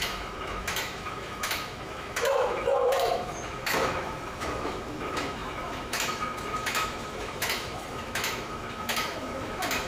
Sound from Factory
Zoom H4n +Rode NT4